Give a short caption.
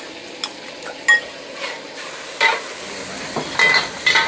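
Metal spatula and ladle clanking and scraping rapidly against a wok while food sizzles and fries over a gas burner.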